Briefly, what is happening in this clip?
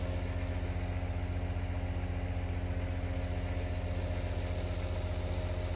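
Scania G440 hooklift truck's 13-litre straight-six diesel idling steadily.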